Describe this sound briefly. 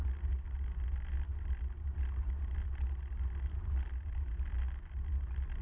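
Steady rumble of wind buffeting a bike-mounted camera's microphone, mixed with the tyre rolling over a gravel and dirt path, with a few light clicks and rattles.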